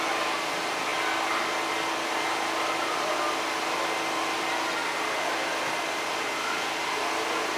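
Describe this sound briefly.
Many indistinct voices murmuring over a steady background noise, with a constant low hum throughout.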